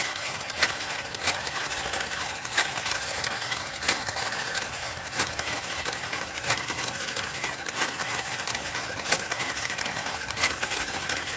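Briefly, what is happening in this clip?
Brother motorised garter carriage travelling across a knitting machine's needle bed: a small motor running steadily with rapid, even clicking as it works the needles one by one, knitting a one-by-one ribbed cuff.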